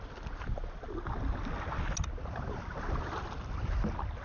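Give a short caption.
Wind rumbling on the microphone aboard a fishing kayak, with water splashing around the hull and paddle.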